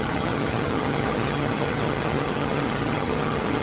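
Steady in-flight drone and rushing air noise inside an aerial refuelling tanker, with a constant low hum, unchanging throughout.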